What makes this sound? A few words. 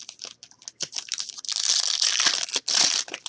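card pack wrapper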